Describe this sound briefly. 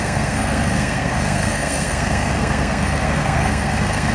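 Turbine helicopter running on the helipad and lifting off: a steady heavy rotor chop under a high turbine whine.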